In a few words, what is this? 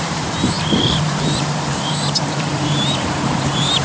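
crane chick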